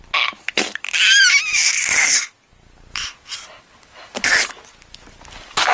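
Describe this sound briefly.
A baby's breathy vocal noises.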